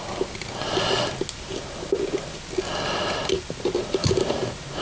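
Wire strippers clicking and snipping at a thin wire's insulation, a string of faint small clicks with a few sharper snaps, and soft breathing close to the microphone in between.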